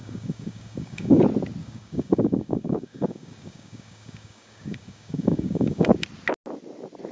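Gusty wind buffeting the camera microphone in uneven rumbling bursts, with a few sharp clicks. The sound cuts out abruptly for a moment near the end.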